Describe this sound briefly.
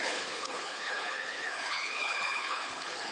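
Roller-coaster riders screaming, several voices held and wavering over each other, above a steady rushing noise. The ride is a Gerstlauer Euro-Fighter coaster.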